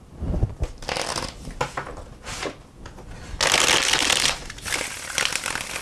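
A Crystal Visions tarot deck being shuffled by hand: scattered rustles of cards, with one dense, fast run of card flicks about three and a half seconds in.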